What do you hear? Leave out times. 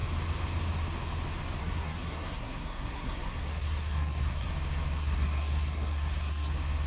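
Freshly rebuilt Gen VI 454 big-block Chevy V8 (7.4 L) running on its first start for ring break-in, idling as the pickup is backed slowly out of the shop.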